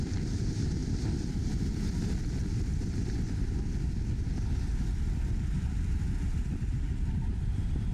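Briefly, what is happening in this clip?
Steady rumble of wind and road noise from a moving car, picked up by a camera mounted on its hood.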